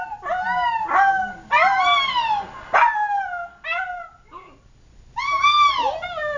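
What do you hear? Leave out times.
A silky terrier howling.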